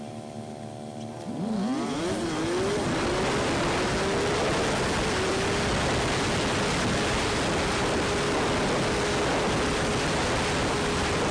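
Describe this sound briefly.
Honda CG125 single-cylinder four-stroke motorcycle engine under heavy wind noise while riding.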